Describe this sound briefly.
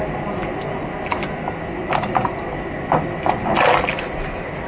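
Diced raw potatoes being pushed off a plate into a pot of hot water.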